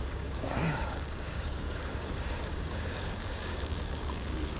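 Wind rumbling on the microphone over the steady rush of river water, with a brief louder sound just under a second in.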